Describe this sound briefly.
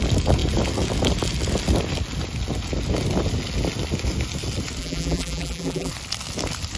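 Dry prairie grass burning.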